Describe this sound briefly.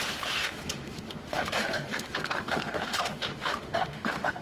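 Wet gravel crunching and rattling as a hand digs through a toy dump truck's load.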